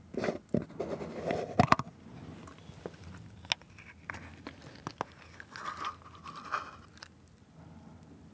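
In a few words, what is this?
jar and spoon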